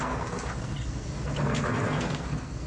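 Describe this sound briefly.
Takeuchi TB2150 excavator's diesel engine running as the machine works its boom and bucket and tracks across the rock pad.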